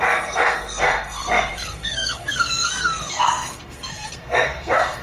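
Beagles mating: quick, repeated panting breaths, with a few thin, gliding high whines in the middle.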